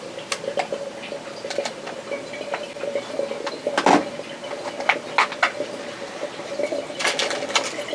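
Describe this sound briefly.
Hands unwrapping a small pen package: scattered clicks, taps and crinkling of plastic and card.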